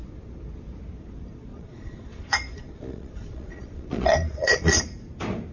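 A ceramic lid clinking against a ceramic mug as it is handled and lifted off. One sharp ringing clink comes first, then a quick run of several clinks about a second and a half later.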